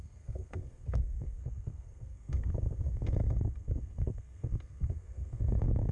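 Wind buffeting the microphone of a handlebar-mounted camera on a moving bicycle: an uneven low rumble that swells about two and a half seconds in and again near the end. A few light clicks and rattles from the bike go with it about half a second in.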